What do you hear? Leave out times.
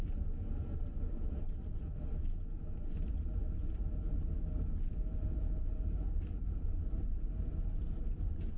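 City bus driving along, heard from inside: a steady low rumble of engine and road noise.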